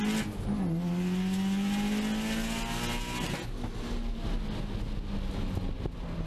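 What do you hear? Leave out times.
Subaru Impreza WRX's turbocharged flat-four engine heard from inside the cabin on a hard track lap: the engine note climbs as the car accelerates and drops suddenly at gear changes.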